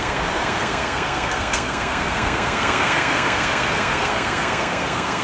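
Steady rushing outdoor noise that swells slightly through the middle, with a single faint click about one and a half seconds in.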